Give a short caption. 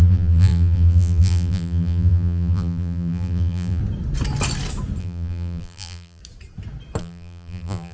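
Small metal clinks and taps of a cylinder, piston ring compressor and tools as the cylinder is worked down over the piston of a Honda CRF80 engine.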